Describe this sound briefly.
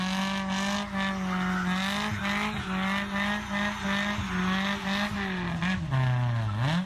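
Honda Civic's four-cylinder engine held at high revs in a stationary burnout, the tyres spinning and smoking against a tow strap.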